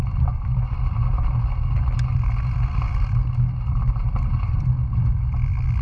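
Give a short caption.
Wind rushing over a GoPro's microphone on a moving bicycle: a steady, loud low rumble, with scattered sharp clicks and rattles from the bike rolling over a dirt road.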